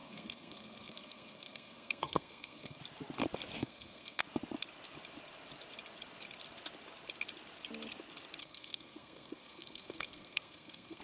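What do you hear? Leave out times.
Underwater sound on a shallow reef, picked up by the camera.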